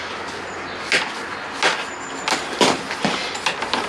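An Oxford HotGrip heated handlebar grip is being twisted and pushed onto the left handlebar without glue, and it is a tight fit. It makes a series of about six sharp clicks and knocks spread over a few seconds.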